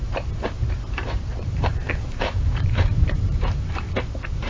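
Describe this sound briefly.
Close-up chewing of crunchy breaded fried zucchini: a steady run of irregular small crackles and crunches, with a low steady hum underneath.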